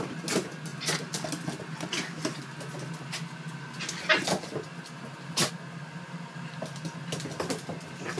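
Two dogs play-wrestling on a hardwood floor: claws clicking and scrabbling, with irregular knocks and bumps, the loudest about four and a half and five and a half seconds in. A steady low hum runs underneath.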